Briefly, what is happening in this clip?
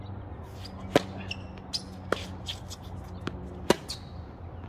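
Tennis rally on a hard court: sharp pops of racket strings striking the ball.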